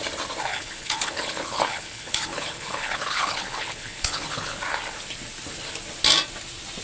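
Chicken gizzards sizzling as they fry in oil in a wok, freshly added and still raw. A few short clicks and one sharp, louder knock come through about six seconds in.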